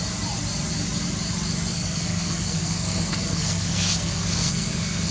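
Steady low mechanical hum, like an engine idling, with a few faint clicks.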